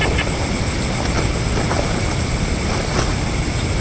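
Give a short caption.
Night insect chorus in the rice fields.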